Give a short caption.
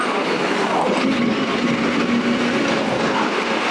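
Truck-mounted crane's diesel engine and hydraulics running steadily under load, with steady whining tones over the engine noise.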